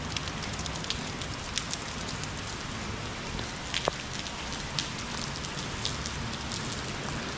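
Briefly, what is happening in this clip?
Steady rain with many small drops ticking and pattering on hard surfaces, over a low steady rumble.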